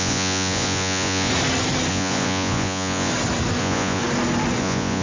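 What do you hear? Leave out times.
Loud, steady rushing of wind and vehicle noise on the microphone, with a faint low hum underneath.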